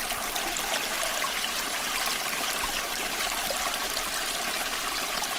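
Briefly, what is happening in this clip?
Tabletop water fountain running: water trickling steadily down its stepped tiers into the bowl.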